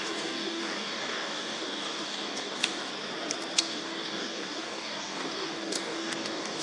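Steady outdoor background hiss with a faint high steady tone, broken by two sharp clicks about two and a half and three and a half seconds in.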